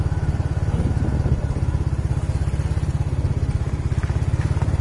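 Small motorcycle engine running steadily under way, heard from on the bike itself, with a fast even exhaust beat.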